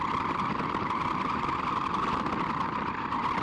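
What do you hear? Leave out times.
A small RC car's motor, gears and tyres whirring steadily and loudly as it drives over concrete, heard up close from on board the car.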